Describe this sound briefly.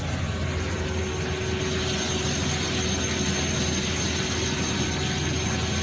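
Steady jet-aircraft engine noise on an airport apron.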